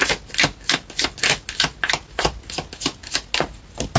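A tarot deck being shuffled by hand, the cards slapping together in a steady rhythm of about three a second.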